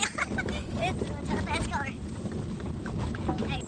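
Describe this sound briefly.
Inside a small car driven hard over a rough dirt trail on three flat tires: a loud, steady rumble of engine, tyres and the jolting body.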